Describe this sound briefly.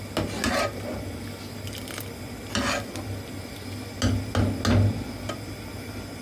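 Metal spoon stirring a pot of noodle soup, clinking and scraping against the pot in four short bouts.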